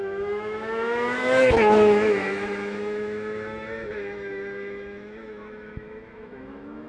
Jacksons Ln, Scarborough, UK - olivers mount road racing 2021 ...
bob smith spring cup ... F2 sidecars practice ... luhd pm-01 mics to zoom h5 ...